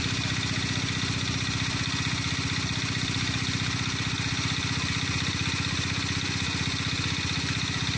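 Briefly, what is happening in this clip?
A small engine running steadily at one constant speed, with no change in pitch or level.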